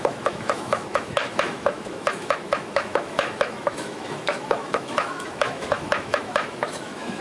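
Cleaver chopping rapidly on a round chopping block, mincing a pile of herbs and garlic: an even run of sharp knocks, about four to five a second.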